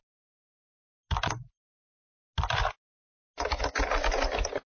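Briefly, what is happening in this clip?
Keyboard typing keystrokes.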